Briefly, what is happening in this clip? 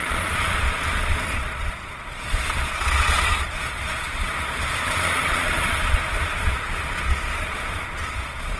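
Skis hissing and scraping over packed snow on a downhill run.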